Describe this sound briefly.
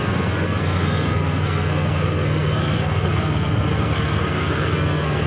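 Diesel engines of large river passenger launches running steadily, a continuous low drone.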